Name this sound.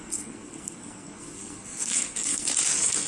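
plastic packaging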